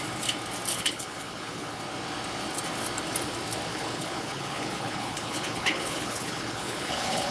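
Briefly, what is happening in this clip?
Metal grill tongs clinking and scraping against hot charcoal briquettes and the charcoal grate in a kettle grill as the coals are pushed apart: a few light, sharp clinks over a steady background noise.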